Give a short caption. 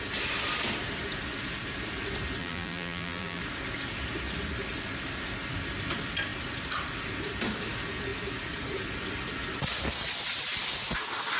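Steady hiss of PVC coaster-making machinery, with a few light clicks and knocks.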